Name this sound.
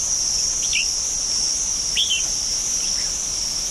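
rooster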